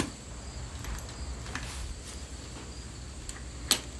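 A few light metallic clicks from a horse bridle's bit and fittings as it is held at the horse's mouth, the sharpest just before the end, over a quiet background.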